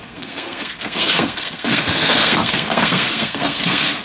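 Cardboard mattress box being opened and stood on end: irregular scraping and rustling of cardboard on a wooden tabletop, with several sharper knocks as the box is moved.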